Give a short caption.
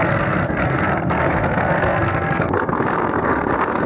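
Gusty wind buffeting the microphone, a loud, continuous rumbling noise.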